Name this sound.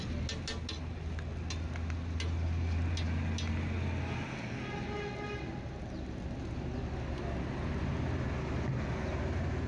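street ambience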